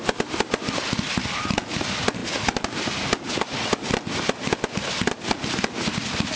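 Several Mammoth Strobe 500-gram fireworks cakes firing at once: a dense, irregular barrage of sharp shots and bursting pops, several a second, over a continuous hiss.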